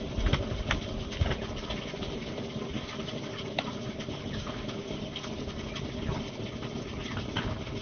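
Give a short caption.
Water running or pouring steadily.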